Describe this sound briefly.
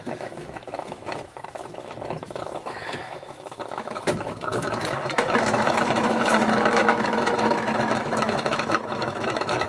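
Light knocks and clicks as the old zone valve is worked off the copper piping.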